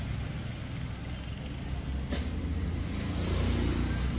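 Street traffic: motor vehicle engines running with a steady low rumble, louder near the end as a motorcycle passes close by.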